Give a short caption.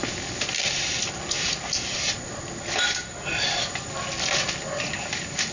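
A folding metal hand truck is set down beside a heavy parcel of steel bars and the parcel is loaded onto it: a few sharp knocks and clinks.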